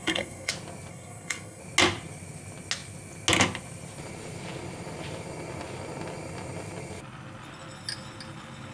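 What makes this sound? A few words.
gas stove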